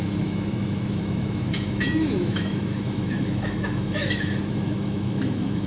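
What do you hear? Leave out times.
Metal fork and spoon clinking lightly against china plates a few times, over a steady low hum.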